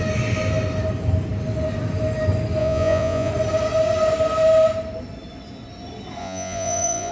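Coaches of the Hampi Express passenger train rolling slowly past the platform as it pulls in. A long steady whine sits over the rumble and stops about five seconds in. A shorter, slightly higher whine comes near the end.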